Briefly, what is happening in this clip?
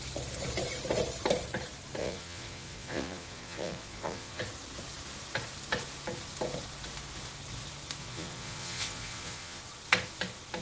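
Chopped garlic and onion frying in butter in a wok, sizzling steadily, while a wooden spatula stirs them, scraping and tapping against the pan in scattered sharp clicks.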